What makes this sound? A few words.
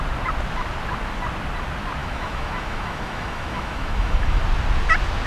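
turkey call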